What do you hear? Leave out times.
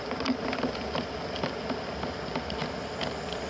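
Japanese mitten crab's legs and claws clicking and scraping on the side of a plastic bucket.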